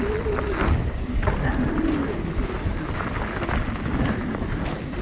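Santa Cruz V10 downhill mountain bike riding fast down a dirt trail: a steady rumble of wind on the camera and tyres over the dirt, with scattered clicks and rattles from the bike.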